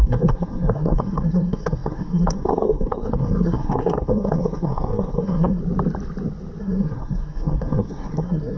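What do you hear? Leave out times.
Water splashing and lapping close to the microphone as a paddleboard moves along the river, with wind on the microphone.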